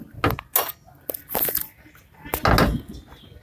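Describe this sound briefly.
A string of short knocks and scrapes.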